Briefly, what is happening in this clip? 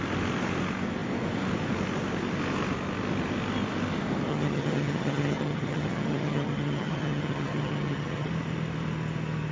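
Honda CB300R single-cylinder motorcycle engine running under way, its pitch rising and dropping several times as the rider opens the throttle and changes gear, over steady wind and road noise.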